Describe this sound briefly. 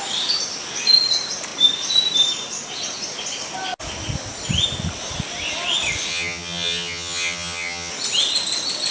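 A chorus of small birds chirping and calling, many short high chirps overlapping.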